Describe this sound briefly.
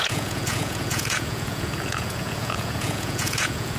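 Water poured from a plastic bottle into a plastic tub of flour.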